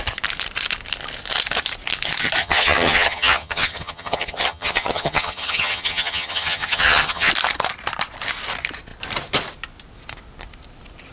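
Plastic-and-foil basketball card pack wrapper crinkling and tearing as it is ripped open and handled, a dense run of crackles that eases off near the end.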